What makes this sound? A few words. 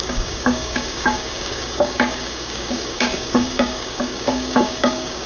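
stirring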